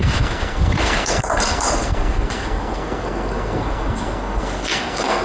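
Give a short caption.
Footsteps on a floor strewn with rubble and litter.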